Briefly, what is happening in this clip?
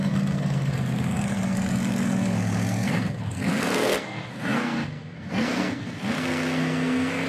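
Monster truck engine revving hard on the track, its pitch climbing and falling again and again as the throttle is worked, with short dips between runs.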